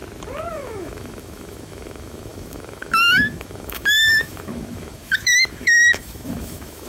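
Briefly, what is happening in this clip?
Young kitten mewing.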